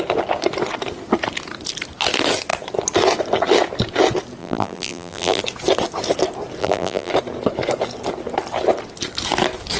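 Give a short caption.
Close-miked eating of a sauce-covered seafood boil: biting and wet chewing in irregular bursts of sharp clicks.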